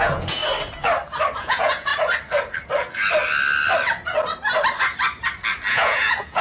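Dogs barking in a rapid run of short barks and yips, with a higher, drawn-out whine about two and a half seconds in.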